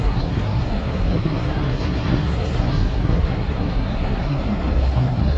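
City park ambience: a steady low rumble of distant traffic, with short high bird chirps coming in pairs about every two and a half seconds.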